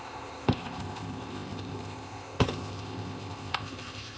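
1930s Hobart commercial stand mixer running with its wire whip turning in the bowl: a steady motor and gear hum. Three sharp mechanical clunks come as the lever on the side of its head is worked, the loudest a little before three seconds in.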